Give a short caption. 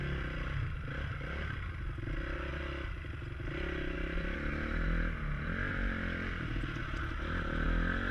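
Honda CRF250X dirt bike's four-stroke single-cylinder engine running at low revs as the bike is ridden slowly over rough ground. The engine note wavers with small throttle changes, and the chassis rattles over the ruts.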